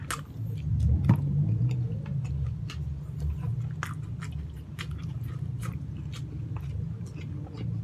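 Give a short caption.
Close-miked mouth sounds of a person eating braised pork hock and rice by hand: steady chewing with many short wet smacks and clicks of the lips and sticky gelatinous skin, spaced irregularly.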